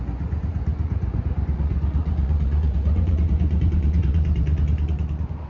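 Motorcycle engine running close by, growing louder, then stopping abruptly near the end.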